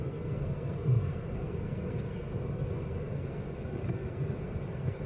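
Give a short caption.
Car cabin noise while driving slowly: a steady low rumble of engine and tyres.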